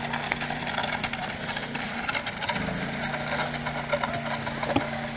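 A steady low mechanical hum, like an engine running, that wavers briefly about halfway through. Under it, faint scraping and small crackles, as of a long branch dragged over a gravel road.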